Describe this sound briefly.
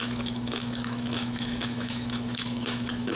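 A person chewing and crunching food close to the microphone, with soft crunches scattered through, over a steady low hum.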